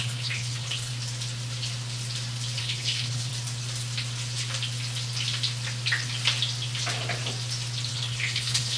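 Breaded chicken frying in oil in a pan, with light, irregular crackling and popping over a steady low hum.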